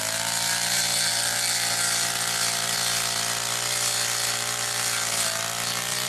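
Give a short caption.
Push-type wheeled brush cutter's 52cc two-stroke engine running at high throttle as its spinning head cuts grass.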